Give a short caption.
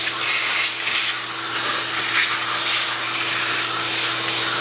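A vacuum runs as its hose sucks metal chips off a milling-machine table. It makes a steady rushing hiss over a steady hum, and the level dips briefly a couple of times as the nozzle moves.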